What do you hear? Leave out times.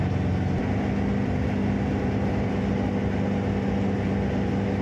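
Steady engine hum and road noise inside a moving car's cabin.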